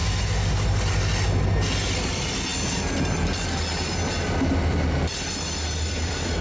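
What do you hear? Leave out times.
EMD SD38 diesel locomotives of a light-engine move passing close by, engines running with a loud, deep drone while the wheels squeal on the rail.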